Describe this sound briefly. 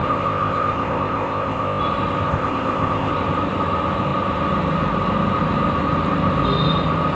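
Steady machine hum with a constant whine, like a motor running without change.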